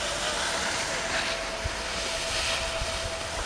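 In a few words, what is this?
skis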